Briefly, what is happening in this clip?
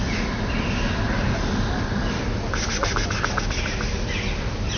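Outdoor ambience of small birds chirping on and off.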